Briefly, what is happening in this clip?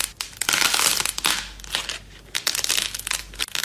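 Slime handled by hand: crackling squishes as a soft clay figure is squeezed.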